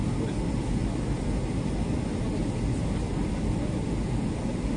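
Steady cabin noise inside a Boeing 757-200 in flight: the even, low roar of its jet engines and the airflow past the fuselage, heard from a seat by the wing.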